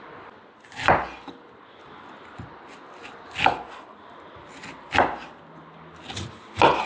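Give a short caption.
Chef's knife slicing red onion and lemon on a wooden cutting board.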